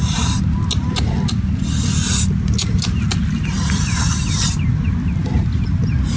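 A plastic spoon clicking and scraping in small coconut-shell bowls as food is mixed and the bowls are handled, with several short rustles. A steady low rumble runs underneath.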